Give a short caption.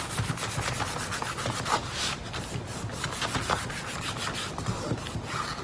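Fingers rubbing and smoothing scrapbook paper down onto a small sign coated with wet Mod Podge: faint, irregular rubbing strokes.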